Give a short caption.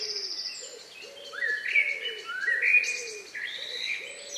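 Forest birdsong: several birds chirping and whistling in many short falling notes.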